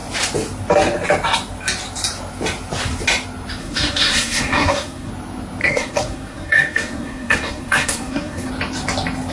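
Epiphone Les Paul Junior's strings being slackened and unwound at the tuners: scattered light clicks and a few small metallic pings from the strings and tuner posts, with a faint steady hum under it from about two and a half seconds in.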